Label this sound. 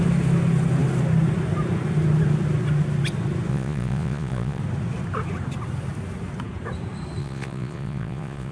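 vehicle engine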